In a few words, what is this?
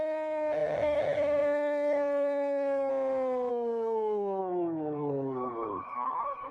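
narrator shout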